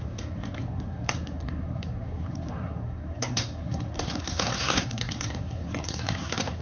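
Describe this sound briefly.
Foil blind bag crinkling and crackling as it is handled and torn open by hand, in irregular spells.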